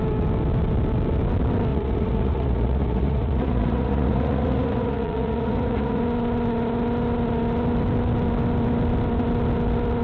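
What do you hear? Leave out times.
Whine of an FPV racing quadcopter's Tiger brushless motors and propellers, loud and rough.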